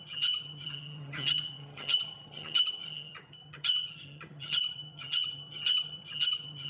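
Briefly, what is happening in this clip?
Female grey francolin (desi teetar) calling.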